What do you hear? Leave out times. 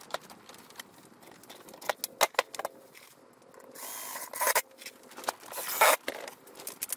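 Clicks, knocks and metallic clatter of steel sawhorse brackets and wooden legs being handled and set down on a wooden table.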